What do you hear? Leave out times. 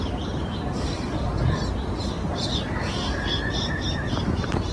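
Small birds chirping repeatedly in short high calls.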